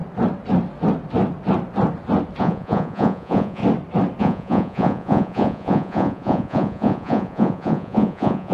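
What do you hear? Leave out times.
Steam locomotive exhaust chuffing in a steady rhythm.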